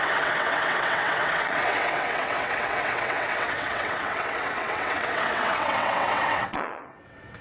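Handheld plumbing torch flame hissing steadily while heating a copper pipe joint for soldering, then cutting off with a single sharp pop about six and a half seconds in.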